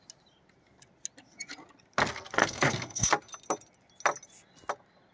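Metal gate chain clinking and rattling as a hand unhooks it from a wooden field gate. It jangles loudest in a burst of about a second, starting about two seconds in, followed by a few single clinks.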